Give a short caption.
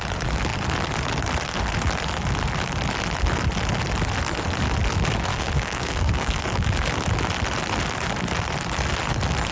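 Steady rain falling.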